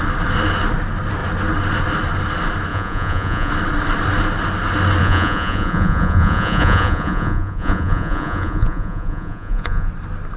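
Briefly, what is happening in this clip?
Steady wind and road noise from riding an Inmotion V8 electric unicycle across asphalt.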